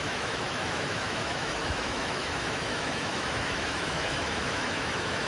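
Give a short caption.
Steady, even rushing noise of fast-flowing muddy floodwater.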